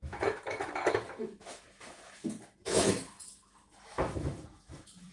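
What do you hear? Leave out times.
Kitchen clatter: dishes and utensils knocking and clinking.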